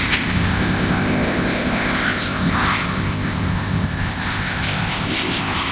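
Wind buffeting the camera microphone: a steady, loud, choppy rumble with an even rush of noise over it.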